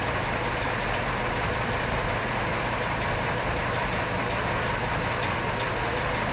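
Steady background hiss with a low hum underneath, unchanging and without any distinct event.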